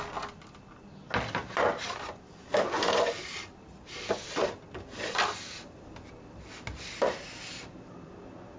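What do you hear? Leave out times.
Handling noise from a 3D printer's print bed, with printed PLA parts on it, being moved about on a wooden table: irregular scraping and rubbing with a few sharp knocks and clicks.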